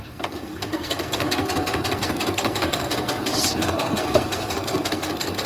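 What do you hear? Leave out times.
Brother computerized sewing and embroidery machine stitching at a steady, fast pace with rapid, even needle strokes.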